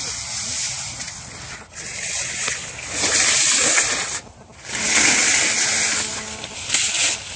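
Fir branches swishing and rustling as someone pushes through dense young Christmas trees, in surges with short lulls about one and a half and four and a half seconds in.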